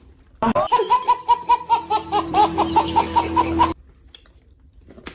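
A burst of laughter, rapid rhythmic ha-ha pulses at about five a second, lasting about three seconds. It cuts in and out abruptly.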